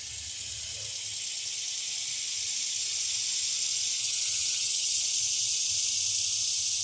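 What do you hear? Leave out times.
Cicadas singing.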